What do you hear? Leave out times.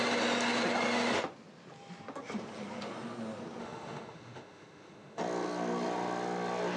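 Jura bean-to-cup coffee machine at work.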